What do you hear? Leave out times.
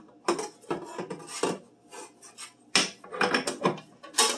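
Metal bread pan being fitted and locked into a bread machine: a string of irregular clicks, clunks and rattles.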